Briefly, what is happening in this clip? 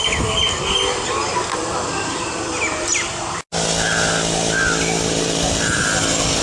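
Outdoor ambience with small birds chirping in short high notes.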